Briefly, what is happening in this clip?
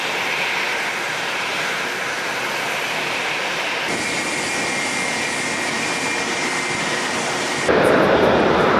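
Boeing 777-300 jet engines running steadily as the airliner touches down and rolls out on a wet runway.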